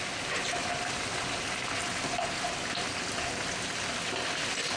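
Seafood frying in a pan with a steady, even sizzle, and a few light clicks and knocks as the pieces are turned in the pan.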